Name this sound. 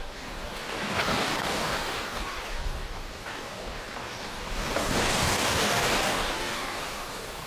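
sea waves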